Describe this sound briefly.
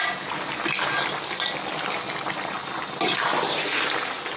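A metal ladle stirring and scraping stewed lamb ribs in a large steel wok, clanking against the pot over a steady sizzle.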